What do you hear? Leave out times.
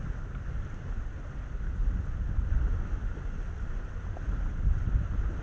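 Wind buffeting the microphone aboard a sailing keelboat under way.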